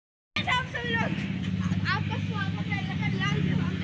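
A steady low engine hum with people's voices over it, starting suddenly about half a second in after silence.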